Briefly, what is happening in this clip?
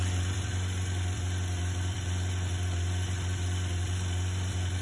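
Suzuki Katana motorcycle's inline-four engine idling steadily, running again after sitting unstarted for about five months.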